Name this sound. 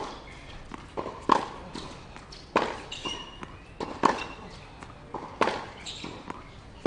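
tennis racquet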